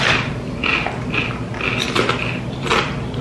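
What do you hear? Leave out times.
Kettle-cooked potato chips being bitten and chewed: a run of irregular crisp crunches.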